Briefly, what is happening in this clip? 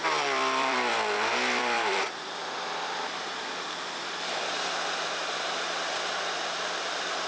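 Sharp Twin Energy vacuum cleaner running with a loud, steady whir, its tone shifting several times.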